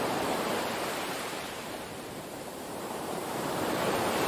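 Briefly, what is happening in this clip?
Small waves washing onto a sandy beach.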